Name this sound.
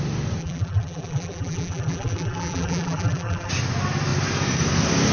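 engine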